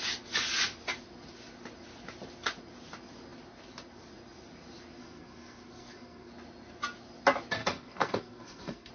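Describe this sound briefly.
Cloth rubbing over a clear plastic refrigerator tray as it is wiped clean, with scattered small plastic clicks.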